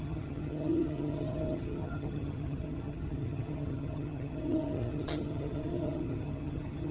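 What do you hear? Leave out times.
Inside the passenger car of a Kawasaki & CSR Sifang C151B metro train running between stations.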